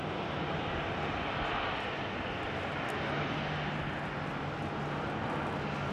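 Jet airliner engines running: a steady, dense rush of noise with a low hum underneath.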